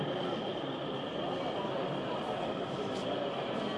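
An 0e-scale model locomotive running: a steady high-pitched whine starts suddenly and holds, over the chatter of a busy hall.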